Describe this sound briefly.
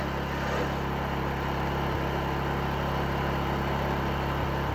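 Chainsaw engine running steadily under load while ripping a log of hard yom wood lengthwise into boards.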